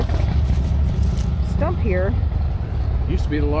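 Low, steady rumble of road traffic on a town street, with a couple of short spoken phrases about two seconds in and near the end.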